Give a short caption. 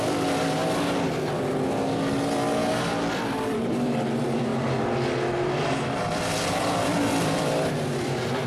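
Several IMCA stock cars' V8 engines racing together on a dirt oval, a loud, continuous mix of engine notes rising and falling as the cars accelerate and back off around the track.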